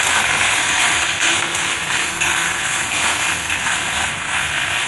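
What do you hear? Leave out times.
Shredded chicken breast frying in a dark pan: a faint, steady sizzle that grows slightly fainter, with a few light spatula stirs.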